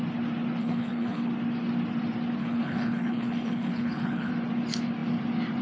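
Steady low mechanical hum with a constant tone and background hiss, and a single sharp click about five seconds in. Right at the end a sudden loud cry of pain starts as the box turtle bites down on a finger.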